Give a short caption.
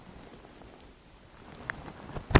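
Footsteps in softened snow.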